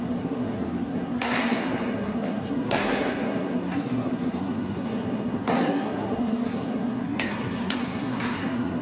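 Rifle drill by cadets: about five sharp single strikes of drill movements with arms, spaced irregularly and echoing around a large drill hall, over a steady low hum.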